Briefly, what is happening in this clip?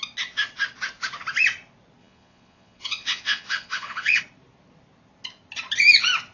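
Cockatiels calling.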